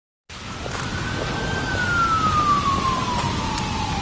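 A siren wailing: after about half a second of silence, a single tone holds steady, then glides slowly down in pitch over outdoor traffic noise.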